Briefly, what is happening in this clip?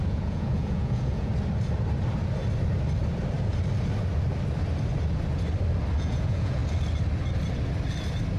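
Freight cars rolling across a steel railroad bridge: a steady, heavy rumble of wheels on rail.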